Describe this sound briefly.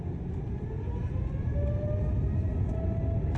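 Boeing 787's jet engines heard from inside the cabin spooling up to takeoff thrust.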